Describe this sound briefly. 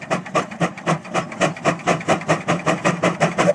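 Steam traction engine climbing a steep hill under load.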